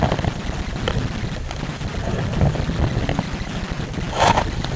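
Sculling boat under way: water rushing and trickling along the hull and oars, with small knocks and one louder splash of the oar blades about four seconds in.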